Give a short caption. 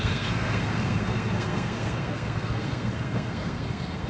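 Steady low engine rumble of street traffic, with faint voices in the background.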